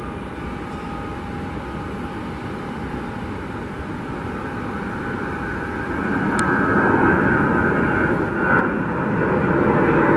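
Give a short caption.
Jet airliner engines at takeoff power: a Southwest Boeing 737's twin turbofans grow louder as it rolls and lifts off, with a steady whine over the rumble, and are loudest during the climb-out.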